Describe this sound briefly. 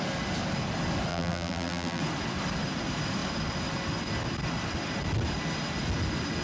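Boeing F/A-18's twin jet engines running close by, a loud steady roar with a high turbine whine.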